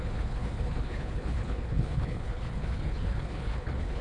八德埤塘自然生態公園, Taoyuan City - in the Park
in the Park, Thunder, Traffic sound, Tourists
Bade District, Taoyuan City, Taiwan, 4 July 2017